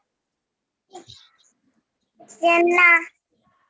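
A high-pitched voice calls out two drawn-out syllables about two and a half seconds in, after a faint brief sound just over a second in.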